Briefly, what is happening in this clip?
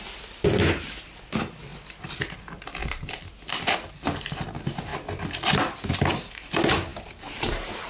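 Cardboard box being opened by hand: packing tape tearing and cardboard flaps rustling and scraping.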